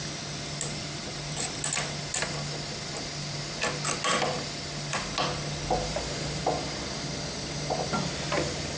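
Scattered sharp clicks and taps of the steel hollow mortise chisel and auger bit being fitted into the morticer's bushing and head, over a steady low hum.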